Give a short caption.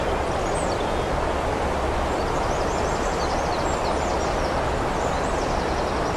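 Steady rush of flowing river water, with small birds chirping and trilling on and off over it.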